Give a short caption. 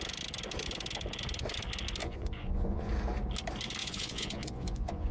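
Fishing reel clicking in rapid ratcheting runs while a hooked sockeye salmon is played toward the boat.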